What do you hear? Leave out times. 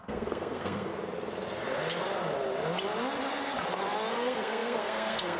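World Rally Cars, including a Ford Fiesta WRC and a Citroën C3 WRC, passing one after another at full attack on a tarmac stage. Each car's turbocharged 1.6-litre four-cylinder engine revs hard, its pitch climbing and dropping sharply through quick gear changes. Each pass breaks off abruptly where the next car's begins.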